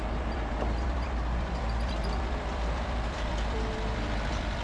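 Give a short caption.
Safari jeep driving along a dirt forest track: steady engine and road noise, heaviest in the low end.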